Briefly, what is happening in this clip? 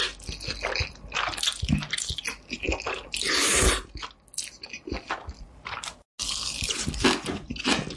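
Close-miked eating of black bean sauce noodles and green onion kimchi: wet chewing and crunching with many sharp mouth clicks.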